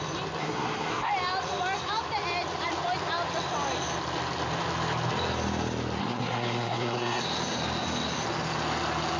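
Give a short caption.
Motor of a small grinding machine running steadily with a low hum, as a knife blade is worked against its wheel.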